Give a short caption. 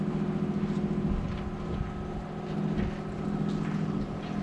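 Steady droning hum of a running motor or engine.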